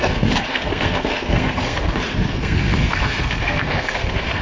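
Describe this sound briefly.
Wind rumbling on the microphone over the tyres of a mountain bike rolling along a dirt forest trail, with scattered small clicks and rattles from the bike.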